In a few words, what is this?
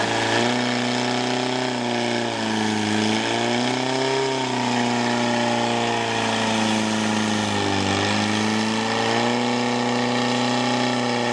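fire pump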